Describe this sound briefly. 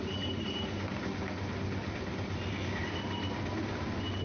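Steady rumble of road traffic.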